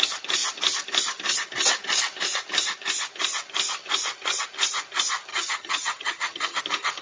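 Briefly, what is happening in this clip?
Miniature alcohol-fired live-steam beam engine model running, with a fast, even rhythmic beat.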